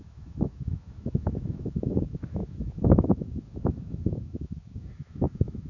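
Wind buffeting the phone's microphone in uneven gusts, a rumbling, irregular blustering on an exposed summit.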